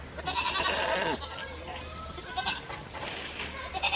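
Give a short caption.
Goats bleating.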